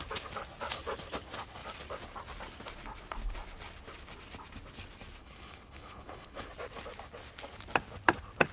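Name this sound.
knife carving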